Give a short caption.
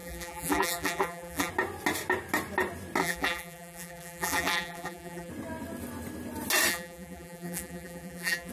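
Knife clinking and knocking against a stainless-steel plate as the leaves and stalk are cut off a head of cauliflower.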